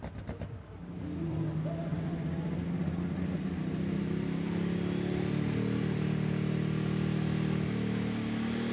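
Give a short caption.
Limited Superstock pulling tractor's turbocharged engine at full power under load, with a high whine over the engine note.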